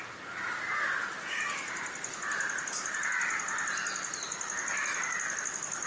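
Crows cawing repeatedly in the background, one call after another at irregular intervals, with a high, fast-pulsing trill joining about one and a half seconds in.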